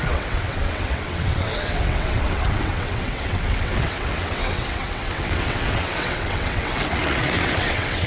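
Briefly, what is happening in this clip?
Wind buffeting the microphone in uneven low gusts, over the steady wash of choppy water lapping against a rocky shore.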